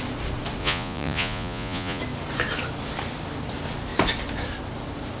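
Scattered light clicks and knocks of small hard objects, with one louder knock about four seconds in, over a low steady room hum.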